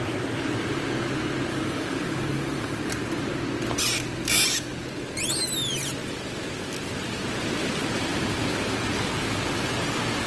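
Heavy rain pouring steadily onto roof tiles and the street, with a low hum of traffic under it. About three and a half to four and a half seconds in, two brief loud rushing noises are followed by a few quick squeaky chirps that glide in pitch.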